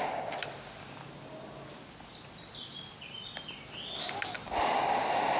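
Two breathy rushes of a person's breathing with a few sharp clicks of steps on a debris-strewn floor, and a short run of bird chirps in between.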